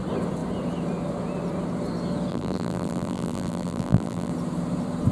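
Steady low engine drone of a passing naval survey ship over wind noise. Faint bird chirps come and go, and two short thumps fall about three and a half and five seconds in.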